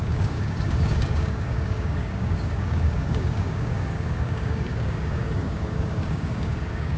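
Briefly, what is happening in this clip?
Steady low rumble of road and engine noise heard from inside a moving vehicle.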